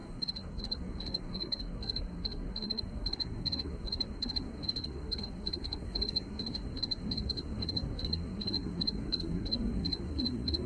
Olomouc, Czech Republic - Railway station crickets
At the crossing in front of the railway station, waiting for the connection
5 September 2012, 23:56